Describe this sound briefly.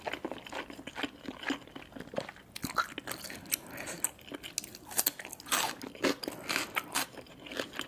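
Close-miked eating sounds: chewing and biting of spicy cheese ramen noodles and chewy rice cakes.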